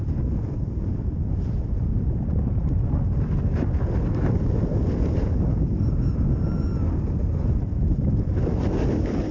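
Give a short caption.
Wind buffeting an action camera's microphone at speed, with the hiss and scrape of edges sliding on packed snow.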